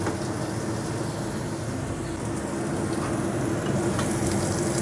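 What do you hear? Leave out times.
Fish frying in hot oil in a pan.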